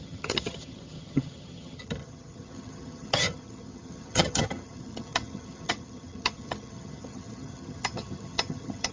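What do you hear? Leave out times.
Metal spoon clinking and scraping against a ceramic bowl while stirring a soy-sauce seasoning with chopped green onions: irregular sharp clinks throughout, some in quick clusters.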